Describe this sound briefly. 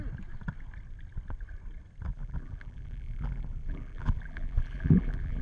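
Muffled underwater noise picked up through a GoPro's waterproof housing: a steady low rumble of water moving past.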